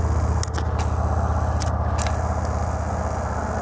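A low, steady engine hum with a faint regular pulse, broken by a few sharp clicks, the loudest about half a second in.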